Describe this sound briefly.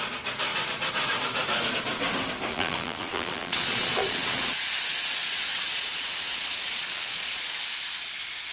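Steam locomotives of a triple-headed train climbing.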